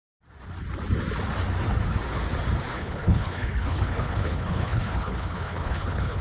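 Water rushing and splashing along a boat's hull around a bluefin tuna held boatside, with wind buffeting the microphone; it starts abruptly about half a second in.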